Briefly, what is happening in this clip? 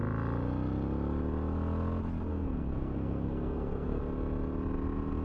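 Harley-Davidson Iron 883 Sportster's V-twin through a Two Brothers Racing Comp S stainless 2-into-1 exhaust, accelerating hard through the gears.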